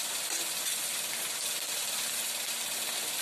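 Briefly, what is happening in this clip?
Dried shrimp and onion sizzling in oil in a large metal wok, stirred with a metal ladle that scrapes and clinks against the pan. The clinks come now and then.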